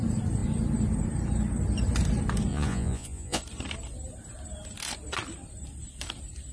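A low rumble that cuts off about two and a half seconds in, followed by a few sharp, isolated clicks.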